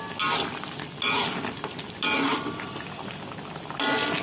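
A spatula stirring chicken, carrots and potatoes in soy sauce in a metal wok: about four scraping strokes against the pan, each with a brief metallic ring, over the low sizzle of the cooked dish.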